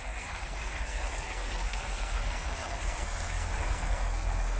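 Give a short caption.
Small waterfall on a woodland brook.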